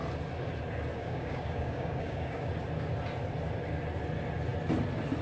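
Steady low mechanical rumble of restaurant kitchen equipment, with a few soft thuds as hand-pulled noodle dough is stretched and laid on a floured wooden board.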